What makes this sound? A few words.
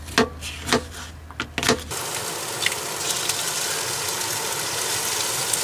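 frying pan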